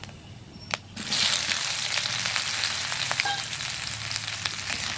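Chopped red onion dropped into hot mustard oil in an aluminium kadai, sizzling loudly and steadily from about a second in, and stirred with a metal spatula near the end. Before the onion goes in, a couple of sharp clicks.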